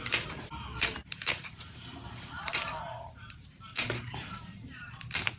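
Scissors snipping through houseplant stems to take cuttings: six sharp snips at irregular intervals, roughly one a second.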